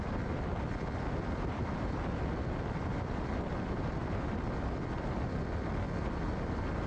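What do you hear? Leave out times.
Yamaha R15's 155 cc single-cylinder engine running steadily at high speed, under a heavy, even rush of wind on the microphone.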